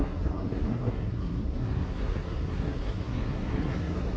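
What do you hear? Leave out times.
Steady wind buffeting the microphone over the wash of open-sea waves.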